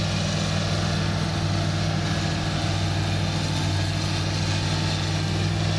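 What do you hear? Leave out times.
CLAAS Crop Tiger 30 tracked combine harvester's engine running steadily at working speed while the machine harvests paddy.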